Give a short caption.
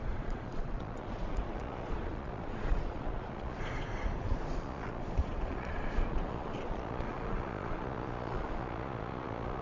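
Wind buffeting the camera microphone in uneven gusts over a low, steady rumble.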